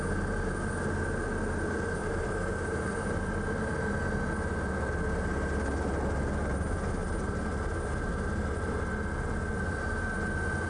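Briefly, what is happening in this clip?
Light propeller aircraft's piston engine running steadily, heard from inside the cabin.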